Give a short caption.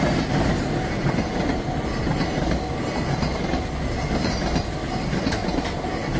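Freight train of container wagons passing close by at speed, the wheels clattering over the rail joints.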